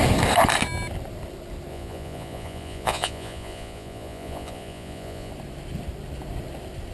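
Wind rushing over the microphone of a paraglider's camera as the pilot glides just above the grass, cutting off suddenly about half a second in. After that only faint, even outdoor background, with one sharp click about three seconds in.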